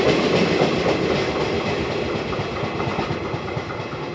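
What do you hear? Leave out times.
A JR West 115-series electric train running away along the track, its wheels clattering over the rails.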